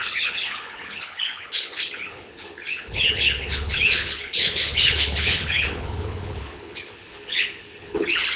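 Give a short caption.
Several budgerigars chattering and warbling, with quick chirps and harsh squawks coming in irregular bursts with short pauses.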